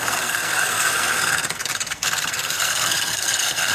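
Wood lathe running while a hand-held turning chisel cuts the spinning wooden blank: a steady cutting noise over the machine's running sound, with a brief dip about two seconds in.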